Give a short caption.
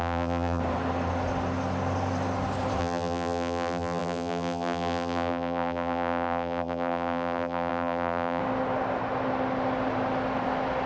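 Construction-site machinery running: a steady pitched drone over constant mechanical noise.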